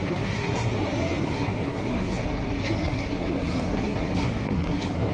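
Steady low rumble and hiss of a supermarket's background noise, with a few light clicks and knocks from a handheld phone.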